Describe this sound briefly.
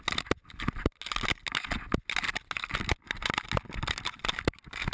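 A dog-mounted GoPro Hero2 being jolted and brushed as the dog runs through brush: rapid, irregular knocks and rattling over a steady scraping and rushing of branches and leaves against the camera housing.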